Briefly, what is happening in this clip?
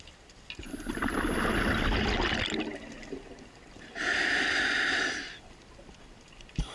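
Scuba diver breathing through an open-circuit regulator underwater.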